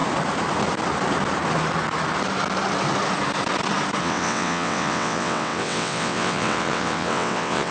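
BMW 2002 cruising at freeway speed, heard from inside the cabin: a steady engine drone under wind and road noise, the engine uncovered with the hood off.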